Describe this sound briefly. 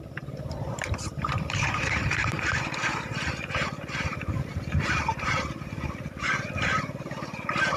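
Irregular small knocks, scrapes and splashes from a spinning rod and reel being worked over the side of a small outrigger boat.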